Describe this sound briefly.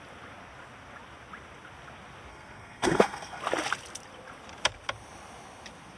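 Landing net and fish handled at the water's edge.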